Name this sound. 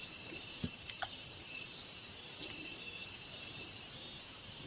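insects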